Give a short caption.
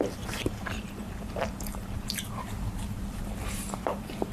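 Close-up biting and chewing of a chicken roll, with sharp mouth clicks and smacks at irregular intervals over a faint steady low hum.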